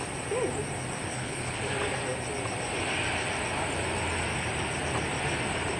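Low steady hum of a Wings Air ATR 72-500's turboprop engines as it rolls out after touchdown, heard faintly under a steady high insect buzz with a fast pulsing chirp.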